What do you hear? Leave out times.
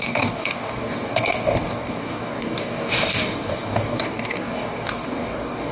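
Small socket ratchet clicking as it drives an 8 mm bolt into an aluminium motorcycle crankcase.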